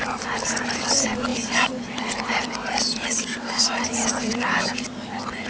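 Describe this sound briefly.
A person whispering in short breathy phrases, over a steady low hum.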